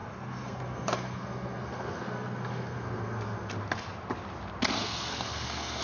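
Skatepark sounds: a steady low hum with a few sharp clicks and knocks of skates on concrete. About four and a half seconds in, a sudden louder rush of skate wheels rolling on concrete close by.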